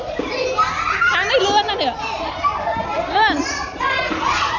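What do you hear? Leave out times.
A roomful of young children chattering and calling out over one another.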